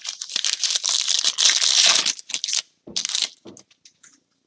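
Foil trading-card pack wrapper crinkling and crackling for a little under three seconds, then a few light clicks as the cards are handled.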